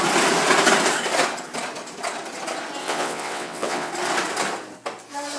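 Child's toy push lawn mower whirring and rattling as it is pushed, loudest in the first second or so and then fainter.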